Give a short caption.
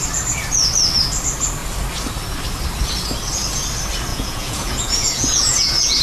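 Several songbirds singing, with high chirps and quick trills of rapidly repeated notes.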